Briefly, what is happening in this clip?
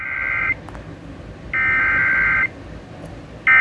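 Emergency Alert System SAME header broadcast over the radio.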